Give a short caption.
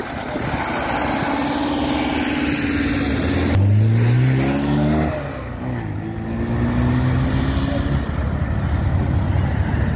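Classic car engines as the cars pull away one after another past the crowd, each revving up in a rising note.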